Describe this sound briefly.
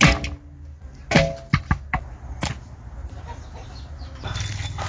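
Steel cleaver chopping through raw chicken on a wooden chopping block.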